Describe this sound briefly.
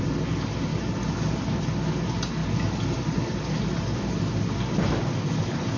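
Food frying in oil in pans on a stove, a steady sizzle throughout.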